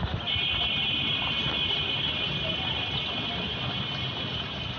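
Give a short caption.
A cat chewing on a whole raw fish.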